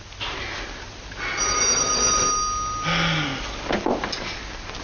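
An electric bell rings once for about a second, a bright steady ring: a doorbell announcing a visitor. A brief low hum follows, then a few light knocks near the end as someone gets up off a bed.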